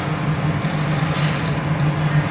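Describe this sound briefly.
Roasted dal scraped and tipped out of a nonstick kadai, a few brief scrapes.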